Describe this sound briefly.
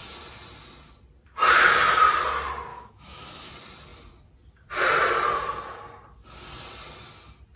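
A person breathing deeply and slowly, catching their breath after a set of dumbbell curls.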